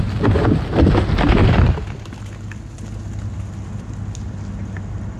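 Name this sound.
falling tree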